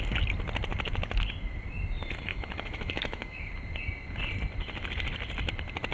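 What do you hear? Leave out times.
A bird bathing in a shallow pool, splashing and flicking water with its wings in several short bursts of crackling splashes.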